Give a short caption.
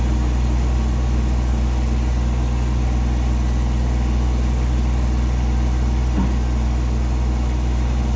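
Kubota BX-series compact tractor-loader-backhoe's three-cylinder diesel engine running steadily.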